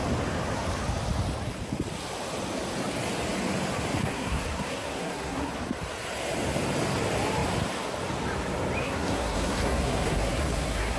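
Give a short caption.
Ocean surf washing onto the beach.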